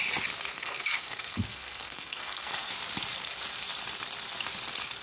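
Chopped chilli, shallot and garlic paste sizzling in hot oil in a wok: a steady hiss with scattered small crackles.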